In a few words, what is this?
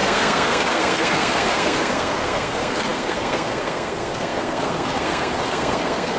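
ocean waves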